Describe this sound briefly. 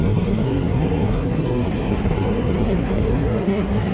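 A 2013 Chevrolet Camaro launching at full throttle in a drag race against a Mustang.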